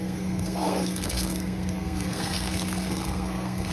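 Pan of noodles, meatballs and tomato gravy simmering quietly and evenly on the gas stove, over a constant low hum.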